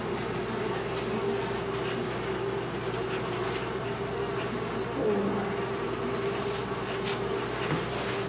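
Honeybees buzzing in a jar: a continuous, slightly wavering drone.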